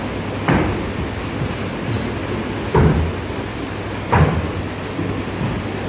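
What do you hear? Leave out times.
Shoes stamping on a stage as a student marches in drill step.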